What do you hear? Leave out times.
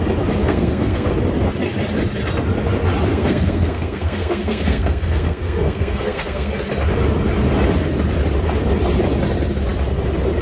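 Freight train rolling past, a steady loud rumble of railcars with the wheels clicking over the rail joints.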